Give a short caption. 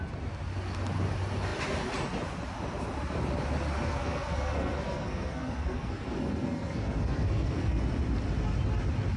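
Wind buffeting the microphone.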